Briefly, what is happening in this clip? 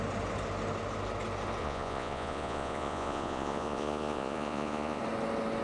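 Diesel train noise as a GWR InterCity 125 (HST) pulls past and away. Its coaches rumble by.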